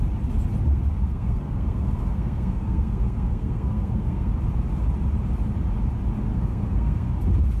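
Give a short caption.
Steady road noise of a vehicle travelling at freeway speed: a continuous low rumble with tyre and wind hiss over it.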